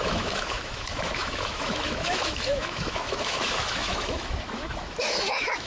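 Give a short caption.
Water splashing as a child kicks on a bodyboard in shallow lake water and tumbles off it.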